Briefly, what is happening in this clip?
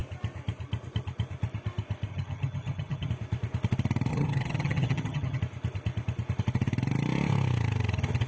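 Bajaj Discover 135's single-cylinder four-stroke air-cooled DTS-i engine idling through a chrome aftermarket silencer.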